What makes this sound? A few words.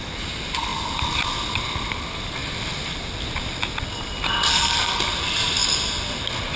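footsteps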